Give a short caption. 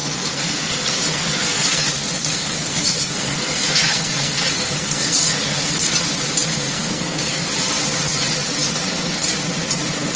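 Chicken, pork and okra sizzling in a wok while a wok spatula stirs and scrapes them.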